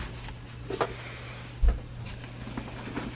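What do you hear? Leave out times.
Scattered thumps, knocks and rustles of things being moved about in a cluttered bedroom by someone searching through it.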